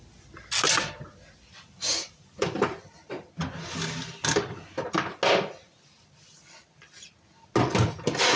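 Kitchen countertop being cleaned by hand: plastic bottles knocked and set down, and a cloth wiped and rubbed across the surface in short swishes. About 8 s in, a louder, steady rubbing noise starts and carries on.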